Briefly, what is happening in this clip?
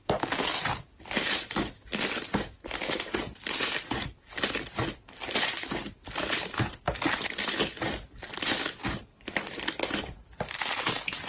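Thick slime squeezed and pressed by hand, crackling and popping with each press.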